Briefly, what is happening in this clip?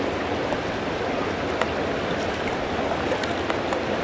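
Steady rushing of river current.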